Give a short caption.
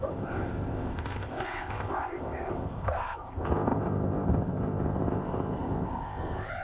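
Wind rushing over a helmet camera's microphone during a fast ski descent, a steady loud noise throughout, with a voice whooping several times.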